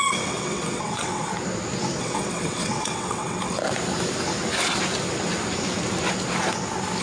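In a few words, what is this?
monkey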